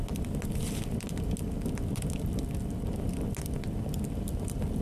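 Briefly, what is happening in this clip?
Wood fire burning: a steady low rush from the flames, with frequent sharp crackles and pops at irregular intervals.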